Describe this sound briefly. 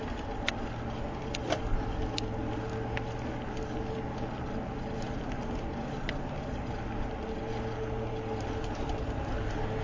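Riding an e-bike on a paved trail: wind rumble on the microphone and a steady hum from the bike.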